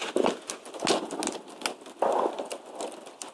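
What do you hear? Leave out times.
Fire crackling in a stainless steel washing machine drum fire pit: irregular sharp pops and snaps.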